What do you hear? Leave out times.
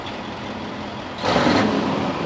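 Mack prime mover's diesel engine running at low revs as the truck rolls slowly past, getting louder and hissier as it comes closest.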